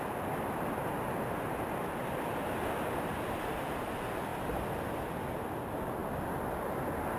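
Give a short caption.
Steady surf breaking and washing up the beach, with wind rumbling on the microphone.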